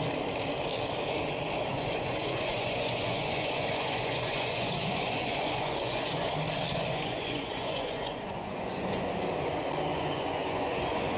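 OO gauge model train, a Hornby D16 locomotive pulling Collett coaches, running along the track. A steady rolling rumble of the wheels on the rails with faint clicks over the track joints, slightly louder as the coaches pass close by in the middle.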